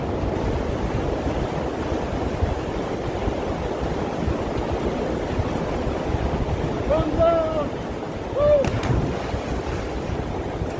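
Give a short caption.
Steady rushing of a small mountain river cascading into a rock pool.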